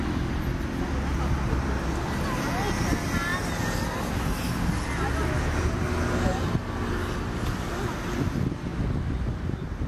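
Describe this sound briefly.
Small sightseeing boat's engine running steadily.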